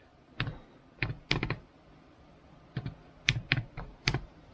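Keys of a handheld HP calculator being pressed: about a dozen short clicks in uneven groups as a division is keyed in.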